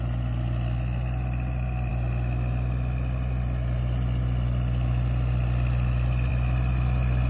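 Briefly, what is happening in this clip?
Kubota MU4501 tractor's four-cylinder diesel engine running steadily under load while it pulls a rotavator puddling a flooded paddy, growing louder as the tractor comes closer.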